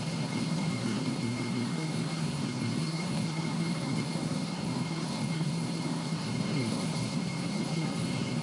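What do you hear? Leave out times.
A steady engine drone at constant speed, low and even, with a thin high whine running over it.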